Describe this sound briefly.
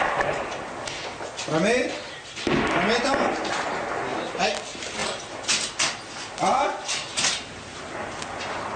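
Gunfire during an armoured assault: scattered sharp shots through the whole stretch.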